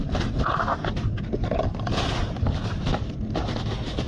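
Plastic trash bag and foil balloon wrappers rustling and crinkling as a gloved hand rummages through them, with irregular small crackles.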